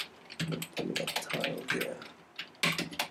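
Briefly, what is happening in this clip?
Typing on a computer keyboard.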